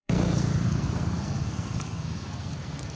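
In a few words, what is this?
traffic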